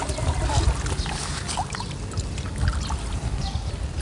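Water trickling and dripping from a wet fine-mesh net as it is lifted and handled at a pond's edge, with small scattered crackles and a low rumble underneath.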